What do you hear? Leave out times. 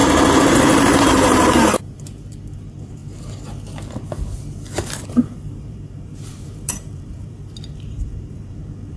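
Electric hand mixer beating cold egg white in an enamel bowl.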